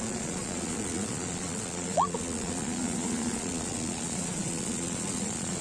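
Waterfall rushing steadily as white water pours down a stepped rocky cascade. A short rising squeak cuts through it just after two seconds in.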